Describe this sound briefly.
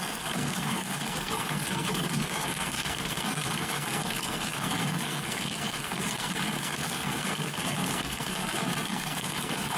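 Steady rain falling on a car, a dense even wash of drop hits with a few louder single drops now and then.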